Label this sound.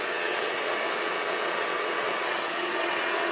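motor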